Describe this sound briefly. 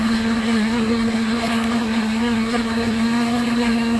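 A quadcopter's brushless electric motors and propellers buzzing steadily in flight, heard close up from the camera mounted on the craft. The pitch wavers slightly and dips briefly a few times as the throttle changes.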